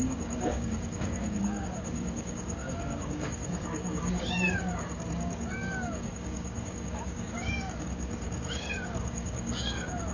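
A young cat meowing repeatedly, about eight short rising-and-falling meows roughly a second apart, calling to be let in through a gate. Insects trill steadily and high-pitched underneath.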